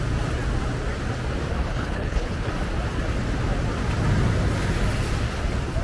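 Beach ambience: a steady wash of ocean surf with the indistinct chatter of people in the background.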